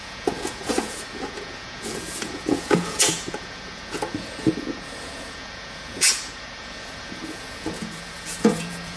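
Scattered clicks and knocks of a stainless steel bar sink and its drain strainer being handled and pressed, with four sharper metallic taps spread through.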